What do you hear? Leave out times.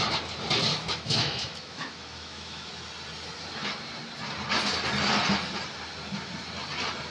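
Heavy diesel engine of a Volvo excavator running steadily, with several loud bursts of broken rock clattering and grinding as the excavator loads stone into a steel dump-truck body. The loudest burst comes just as the bucket empties over the truck.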